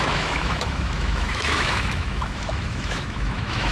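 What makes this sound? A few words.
waves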